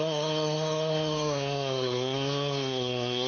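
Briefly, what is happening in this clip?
Large professional chainsaw cutting trembesi (rain tree) wood, its engine running hard with the pitch wavering under load.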